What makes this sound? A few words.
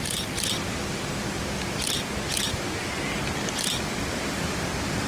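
clicks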